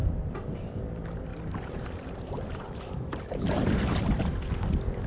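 Double-bladed paddle strokes dipping and pulling through the water beside a wooden kayak, with water splashing and slapping at the hull, the strokes louder from about three seconds in. Wind rumbles on the microphone throughout.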